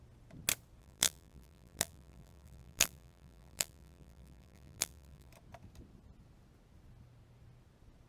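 Pneumatic air nail gun firing six times, driving 3½-inch nails into pallet wood: six sharp bangs at uneven intervals over about four seconds, starting about half a second in.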